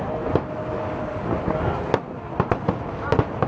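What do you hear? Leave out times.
Aerial firework shells bursting.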